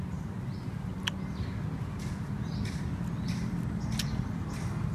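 Wet chewing and lip-smacking from eating juicy pomelo segments: short sharp clicks scattered over a steady low hum.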